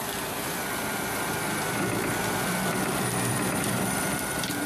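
Toyota Celica electric sunroof motor running and driving the tilt-slide mechanism closed along its rails: a steady whine that starts abruptly, with a few light clicks from the mechanism partway through.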